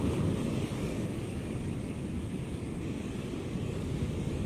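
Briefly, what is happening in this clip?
Rough surf breaking on a sandy beach.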